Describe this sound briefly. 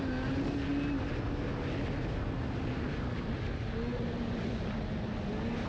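Snowmobile engine running at steady trail speed under a heavy low rumble.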